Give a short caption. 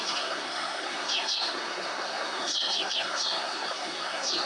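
A small songbird calling.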